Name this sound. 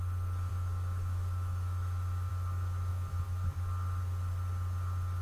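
electrical hum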